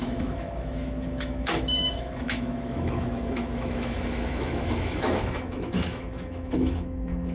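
OTIS hydraulic elevator's car doors standing open and then sliding shut, with sharp clicks and clunks of the door gear and the panels meeting, over a steady low hum.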